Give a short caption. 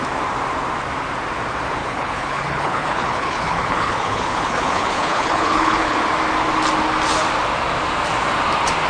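Steady running noise of a moving vehicle, most likely a tram.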